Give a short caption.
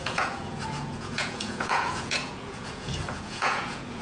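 A hand mixing grated boiled potato with spices in a plastic bowl.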